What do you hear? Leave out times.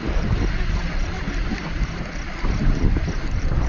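Wind buffeting the microphone in uneven low rumbling gusts, with light water sounds around a kayak on open water.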